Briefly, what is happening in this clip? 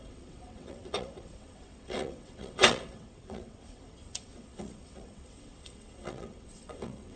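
Stainless-steel outer cover of a raw-juice mixer being fitted onto the grinding head by hand: irregular metal clinks and knocks with some scraping.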